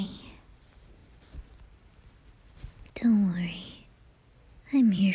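A woman's soft hummed 'mm' sounds, three times, each sliding down in pitch and then holding briefly, with a few faint mouth clicks between them.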